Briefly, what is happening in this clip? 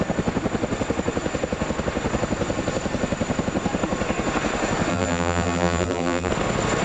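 Boeing CH-47 Chinook tandem-rotor helicopter hovering low with a sling load, its two rotors beating rapidly and steadily.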